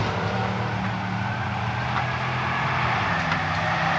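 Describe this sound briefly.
Off-road racing 4x4's engine running hard at a distance.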